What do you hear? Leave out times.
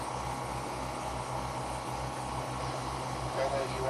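Towboat's engine running steadily under way with a boat in tow, a loud, even, deep drone.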